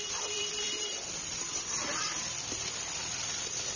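Flat bean (semi) and potato pieces sizzling with a steady hiss as they brown in hot mustard oil in an iron kadhai, turned now and then with a metal spatula.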